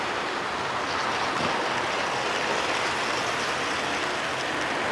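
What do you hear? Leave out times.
N-gauge model trains running on the layout's track: a steady, even noise of wheels rolling on rail and small motors.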